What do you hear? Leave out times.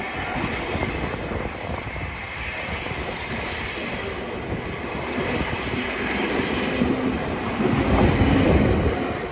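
Sangi Railway electric train pulling in alongside a station platform.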